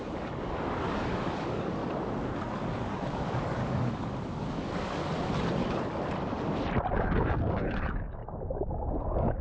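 Sea surf washing over shoreline rocks, with wind on the microphone. About six seconds in, the sound turns muffled and dull.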